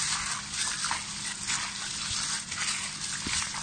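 A plastic-gloved hand squishing raw chicken pieces in spice paste in a plastic bowl: an irregular run of wet crinkling and rustling, with a faint steady hum underneath.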